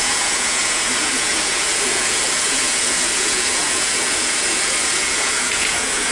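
Kitchen faucet running a steady stream of water into a stainless steel bowl of catfish fillets in the sink, a constant hiss of splashing water.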